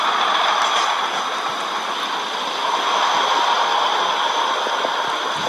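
First Great Western Class 158 diesel multiple unit moving along the platform, its engine and transmission giving a steady whine that drifts a little in pitch. The sound is thin and without bass, as if heard through a television's speaker.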